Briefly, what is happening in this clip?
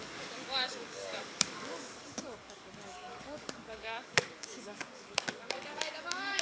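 Beach volleyball being played.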